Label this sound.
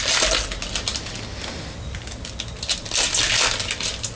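card pack wrapper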